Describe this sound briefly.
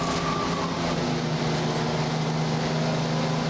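Interior of a GM Classic transit bus underway: the engine runs steadily under road noise and small rattles.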